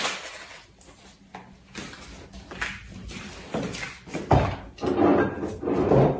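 Kitchen handling sounds: a series of knocks and thumps, like cupboard doors, drawers and containers being moved about, with the loudest thump near the end.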